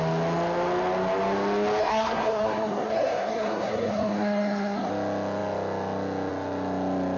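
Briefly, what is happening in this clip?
Single-turbo Nissan 370Z's 3.7-litre V6 running on a chassis dyno during tuning.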